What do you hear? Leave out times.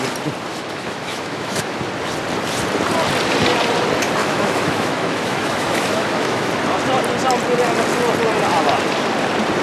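Steady rush of fast-flowing river rapids, with a few faint voices in the background.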